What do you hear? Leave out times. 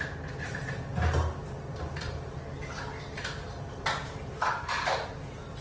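Kitchen dishes and utensils clattering.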